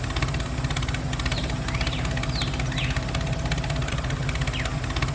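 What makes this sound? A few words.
tractor engine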